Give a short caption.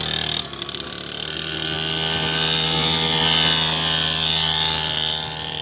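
Small mini dirt bike engine running as it circles.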